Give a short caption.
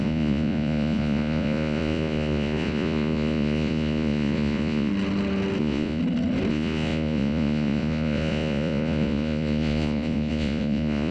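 Jet-drive outboard motor on a jon boat running under way. The engine note is steady but dips and recovers briefly a few times, over a constant rush of water.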